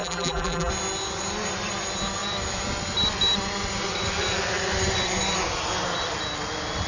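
DJI Mavic Pro quadcopter's propellers whining as it hovers low and sets down on grass, the motor pitch falling away about four and a half to six and a half seconds in as the rotors wind down. Wind buffets the microphone throughout.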